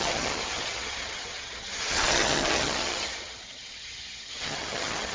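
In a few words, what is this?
ocean waves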